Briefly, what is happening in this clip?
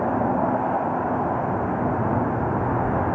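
Highway traffic buzzing along: a steady, continuous drone of many cars passing together.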